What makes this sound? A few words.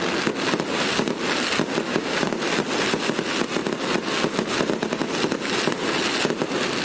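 fireworks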